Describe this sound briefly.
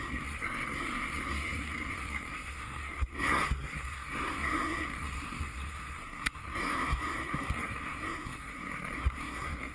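Off-road motorcycle engine running and revving up and down, heard from the rider's own bike, with wind rumble on the microphone and frequent knocks and rattles from the rough track.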